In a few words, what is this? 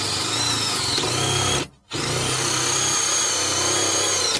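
hole saw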